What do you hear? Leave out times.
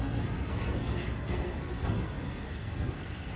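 PCC streetcar approaching slowly along the track: a steady low rumble with a few faint clicks.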